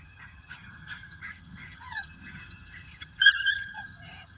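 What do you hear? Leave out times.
Kohati Gultair puppy whimpering and whining in high, wavering cries.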